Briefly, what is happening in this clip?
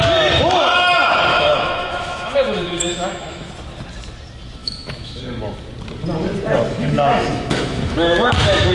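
A basketball being dribbled on a hardwood gym floor, a series of sharp bounces in a large hall, with voices calling out at times.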